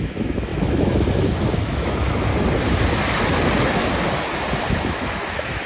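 Small waves breaking and washing up a shingle beach, a steady hiss of surf that swells through the middle and eases near the end. Wind buffets the microphone with a gusty low rumble throughout.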